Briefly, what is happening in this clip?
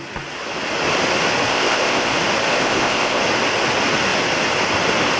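Waterfall pouring over rock close by.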